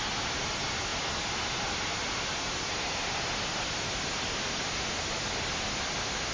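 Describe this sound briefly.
Water spray hissing steadily against a screen-printing mesh, washing the unexposed emulsion out of the stencil.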